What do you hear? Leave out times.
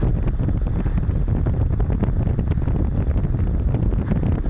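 Wind buffeting the microphone of a moving car, with road noise underneath: a loud, steady low rumble.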